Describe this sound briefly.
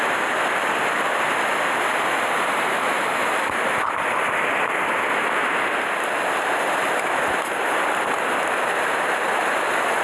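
Mountain stream rapids: white water running fast over rocks, a steady even rush of water.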